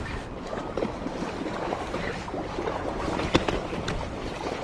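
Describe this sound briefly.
Wind buffeting the microphone over choppy, lapping water.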